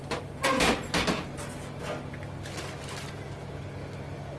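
A pizza going into the oven on a peel: three sharp metal knocks within about a second, the middle one loudest, then a steady low hum of kitchen equipment.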